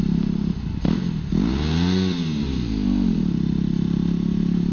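Yamaha WR250X's single-cylinder four-stroke engine breathing through an FMF Q4 silencer and MegaBomb header, running at a steady note. About one and a half seconds in it revs up and smoothly back down once, then settles back to the steady note.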